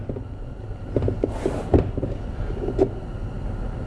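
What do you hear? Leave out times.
A 2013 Dodge Dart's plastic rear door trim panel being pried at its clips with a panel removal tool: irregular clicks and knocks of plastic.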